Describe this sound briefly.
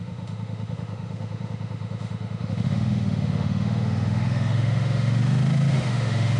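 Polaris Sportsman 850 XP ATV's twin-cylinder engine running as the quad pushes snow with a front plow blade, revving up and falling back several times.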